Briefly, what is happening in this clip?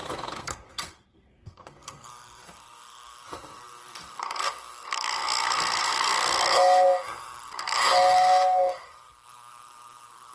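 Lionel 736 Berkshire toy steam locomotive running on three-rail track, a steady mechanical rattle of motor and wheels.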